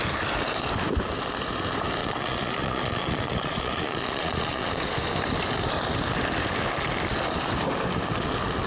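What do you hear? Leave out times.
Trout frying in oil in a pan over an open wood fire: a steady sizzle with a few sharp pops, under wind rumbling on the microphone.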